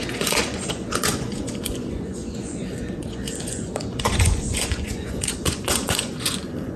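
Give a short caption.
Small hard plastic toy figures clicking and tapping as they are picked up and set down on a stone countertop, in short irregular clusters, with a couple of low thuds.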